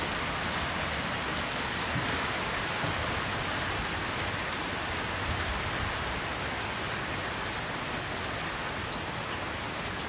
Light rain
weather, background, ambience, soundscape, background-sound, field-recording, atmos, ambient, ambiance, atmosphere, atmo, rain